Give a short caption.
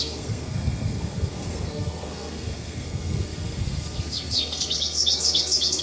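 Male American goldfinch calling from a perch.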